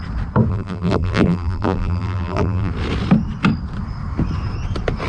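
Sharp, irregular clicks and light knocks of small hardware being handled and clipped onto a plastic kayak bow mount, about a dozen over a few seconds, over a low steady rumble.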